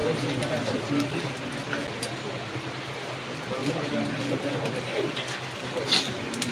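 Crowd of spectators in a pool hall talking among themselves, a steady murmur of many overlapping voices, with a sharp click about five and a half seconds in.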